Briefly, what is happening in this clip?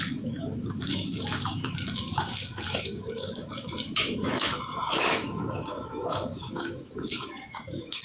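Close-miked wet eating sounds: chewing and smacking of rice and dal.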